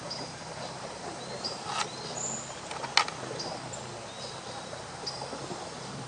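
Rainforest ambience: short, high chirps repeating every half second to a second over a faint steady hiss. Two sharp clicks, about one and a half and two and a half seconds in, the second the loudest sound.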